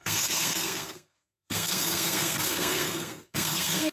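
Small electric press-top chopper grinding dry whole spices (cumin, carom seed, coriander seed, black pepper, fennel) coarsely, run in three pulses: one of about a second, a pause, one of nearly two seconds, then a short burst near the end.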